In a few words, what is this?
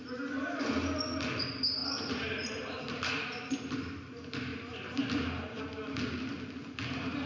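basketball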